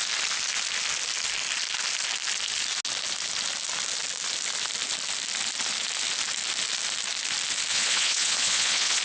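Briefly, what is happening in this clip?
Lamb ribs, stuffed lamb roll and potato slices sizzling on a hot flat cooking stone: a steady hiss of frying fat and meat juices with fine crackling.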